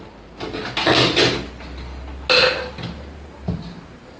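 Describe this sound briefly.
Irregular clicks, knocks and rustling as a bundle of power-supply cables is handled and pushed through a steel PC case.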